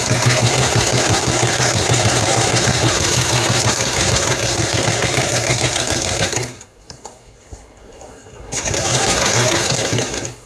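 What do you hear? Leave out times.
Domestic electric sewing machine stitching a velcro strip onto fabric, the needle running fast and steady.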